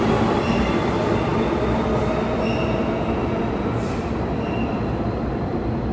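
New York City subway (G) train running through an underground station: a steady rumble of wheels on rail with faint, intermittent high-pitched wheel squeal, slowly easing off as the train moves away.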